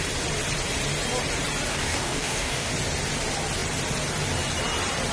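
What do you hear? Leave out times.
Heavy rain falling steadily into standing floodwater: a loud, even hiss with no breaks.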